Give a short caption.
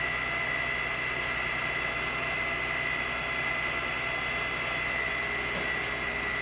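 Fire engine's engine running steadily, a loud even drone with a thin, high, unchanging whine above it.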